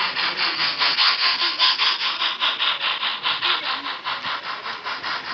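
Sound-equipped model steam locomotive chuffing steadily, about five hissy chuffs a second, loudest a second or two in.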